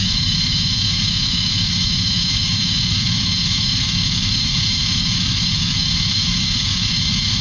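Small electric RC car running on a roller dyno: a steady high motor-and-gear whine with a low rumble from the rear tyres driving the roller.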